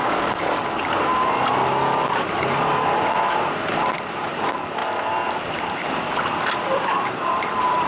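Subaru Forester driving on a snow-covered road, heard faintly from inside the cabin: a steady low running noise of engine and tyres, with a few sharp clicks.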